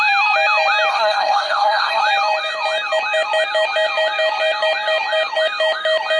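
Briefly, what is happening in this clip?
Weather radio receiver sounding its alert for a required weekly test.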